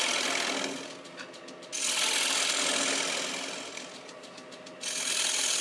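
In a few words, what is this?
wood lathe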